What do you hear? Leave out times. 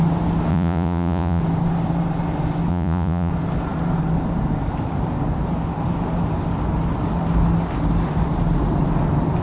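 Passing motor yachts' engines running with a steady low hum, over water wash and wind on the microphone.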